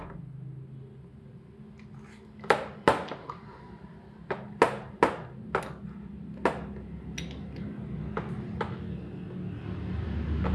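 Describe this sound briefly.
Sharp metallic clicks and clinks, about a dozen spread unevenly, from handling a three-jaw lathe chuck: the T-handle chuck key knocking in its socket and a small brass piece set against the steel jaws.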